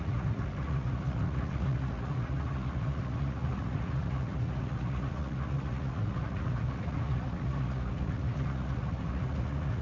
Lithuania, Antaliepte, at hydro power plantat
small hydro power plant, one tube is leaky, so theres a sound of water mixed with roaring of water pump